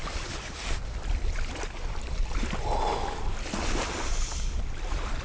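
Wind buffeting the microphone, a steady low rumble, with a brief louder noise about two and a half seconds in.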